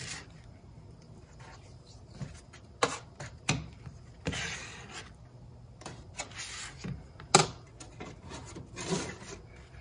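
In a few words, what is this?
putty knife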